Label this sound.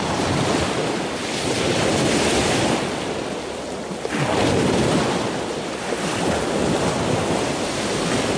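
ocean waves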